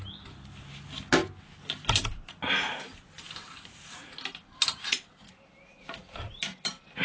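Hands working a silicone coolant hose and its metal clamp onto a motorcycle engine fitting: irregular sharp clicks and knocks with short rubbing sounds.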